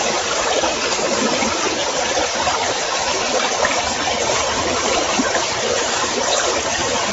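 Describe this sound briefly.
Shallow rocky stream trickling steadily over stones, with a few faint sharp ticks scattered through.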